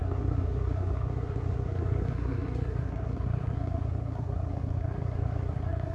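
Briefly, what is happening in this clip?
ATV engine running at a steady speed while the quad is ridden along a muddy trail: an even, low drone with no change in pitch.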